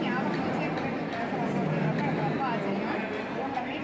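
Several people talking over one another in a room, a steady babble of voices.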